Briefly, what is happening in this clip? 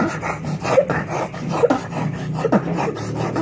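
A boy beatboxing into his cupped hands: a fast, unbroken run of mouth-made drum beats and hums with no words.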